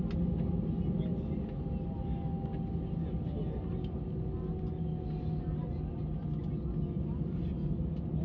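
Airbus A320 cabin noise while taxiing, the engines running at taxi idle: a steady low rumble with a few faint steady whining tones above it.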